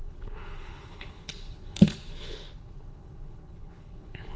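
Hand crimping pliers squeezing an electrical terminal onto the end of a wire: a few small clicks and one sharp snap about two seconds in, then another click near the end.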